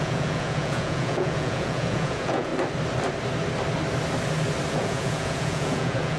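Steady air-handling noise with a low hum from the room's climate control, which holds the room at a set temperature and humidity. A few light plastic knocks sound a little over half a second in and again around two and a half seconds in, as plastic rearing bins and their lids are slid and set on a shelf.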